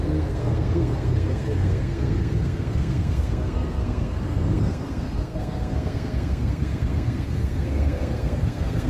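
Road traffic on a city street: cars passing, with a steady low rumble of engines and tyres.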